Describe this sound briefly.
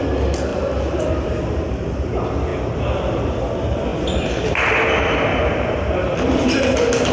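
Indoor gymnasium ambience: scattered voices, basketballs bouncing on the hardwood court and short high squeaks.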